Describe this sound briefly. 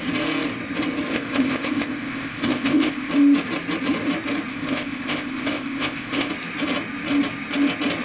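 Homemade FDM 3D printer running a print. Its stepper motors buzz and whine at constantly shifting pitches as the print head moves back and forth, with frequent small ticks.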